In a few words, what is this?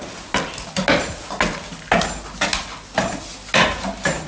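footsteps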